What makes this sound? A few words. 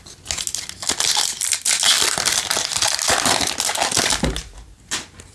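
foil wrapper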